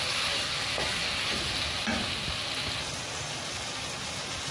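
Raw chicken pieces sizzling in oil with onions in a nonstick pan, stirred with a slotted wooden spatula. There is a steady frying hiss, with two sharp knocks of the spatula against the pan about one and two seconds in; the second knock is the louder.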